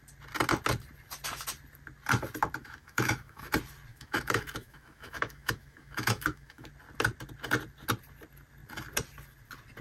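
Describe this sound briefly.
Carving knife cutting and scraping cottonwood bark in short, irregular strokes.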